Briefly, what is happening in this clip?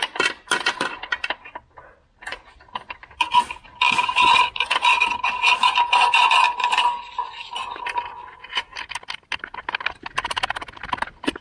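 A thin wire being pulled and worked through a bolt hole in a car's sheet-metal firewall by hand: scattered small clicks and metal taps.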